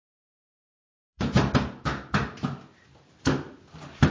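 Knocking on a door: a quick, uneven run of about seven knocks, then one more knock near the end after a short pause.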